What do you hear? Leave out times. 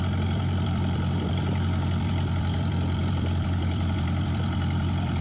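Fishing boat's engine running steadily, a loud, even low hum.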